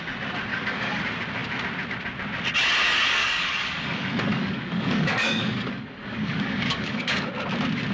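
Steam locomotive rolling on the rails with a steady rumble. About two and a half seconds in, a loud hiss of steam starts and carries on, broken briefly once.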